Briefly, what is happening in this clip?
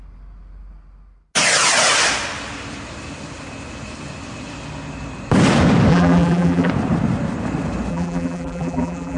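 Category F3 firework rocket (Brothers 'Special Ring') launching with a loud whoosh that falls in pitch as it climbs away.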